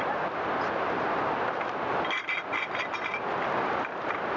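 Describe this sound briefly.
Steady outdoor rushing noise.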